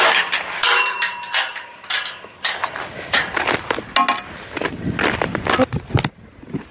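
Puffer-jacket fabric rustling against the microphone, then irregular crunching and crackling steps on icy, frozen snow.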